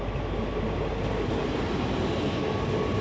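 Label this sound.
train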